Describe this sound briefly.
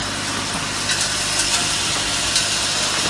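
Laser marking machinery running steadily: an even low hum.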